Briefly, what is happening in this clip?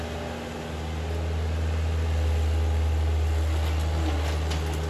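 Hyundai 55W-9A wheeled mini excavator's diesel engine running steadily while it digs, with scattered sharp knocks and scrapes of the bucket in soil and stones.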